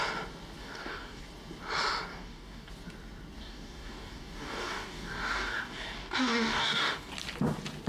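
A young woman's shaky breaths and sniffs, then a louder gasping breath with a brief catch of voice about six seconds in, followed by quick footsteps near the end.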